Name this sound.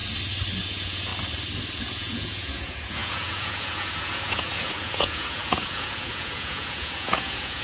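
ambient hiss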